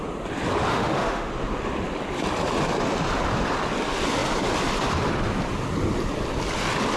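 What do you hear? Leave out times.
Gulf of Mexico surf.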